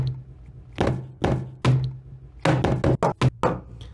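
A series of short, sharp knocks and taps of small boxed gadgets and a plastic device being set down and handled on a table: a few spaced knocks in the first two seconds, then a quick run of about eight.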